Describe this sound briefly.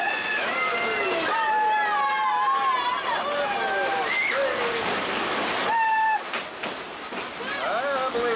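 Train passengers screaming in a tunnel: several long, wavering screams in turn and overlapping, over the noise of the moving train.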